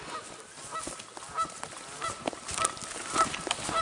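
Turkey yelps and clucks: short, faint, pitched notes repeating irregularly, about a dozen in four seconds, with birds approaching in shotgun range.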